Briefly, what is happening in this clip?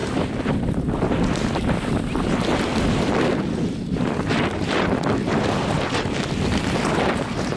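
Wind rushing and buffeting over a GoPro's microphone while skiing fast downhill through deep powder, a loud, uneven rushing noise that surges in gusts.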